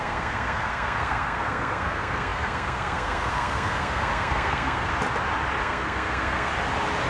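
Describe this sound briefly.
Dash 8-400 turboprop's engines and propellers running as it rolls along the runway, a steady loud drone with a low hum beneath.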